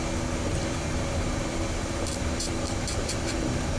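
A small handheld object scraped against a gramophone record on a turntable, played through an amplifier: a steady low hum and hiss, with a quick run of about seven sharp scratchy clicks a little past two seconds in.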